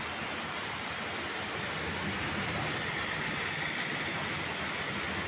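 Steady rain falling on a street and rooftops, a continuous hiss. It swells a little louder around the middle, when a car drives along the wet road.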